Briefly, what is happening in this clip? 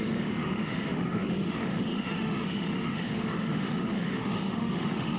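Propane torch burner running at full force, a steady, loud rushing flame with no change in pitch or strength.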